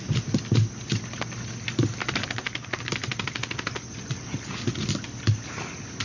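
A dog scrabbling and clambering on plastic dog crates and a wooden deck railing: claw clicks and dull thumps, with a fast run of clicks about two seconds in that lasts about a second.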